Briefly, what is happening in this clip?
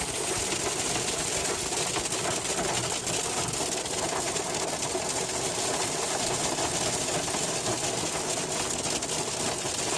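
Hail and heavy rain hitting a car's roof and windshield, heard from inside the car: a loud, dense, steady clatter that never lets up.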